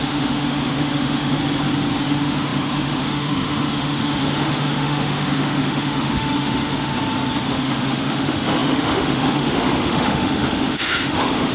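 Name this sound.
printing machine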